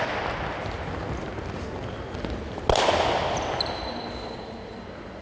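A loud sharp bang about two and a half seconds in, echoing away over a second or two, while the echo of a similar bang is dying out at the start. A thin high tone starts about a second after the bang and lasts over a second.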